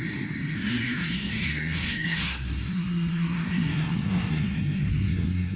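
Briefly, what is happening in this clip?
Several motocross dirt bikes riding around a dirt track, their engines revving up and down as they accelerate and ease off through the turns.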